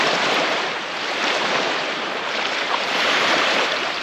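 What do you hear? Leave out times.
Small waves lapping onto a sandy beach.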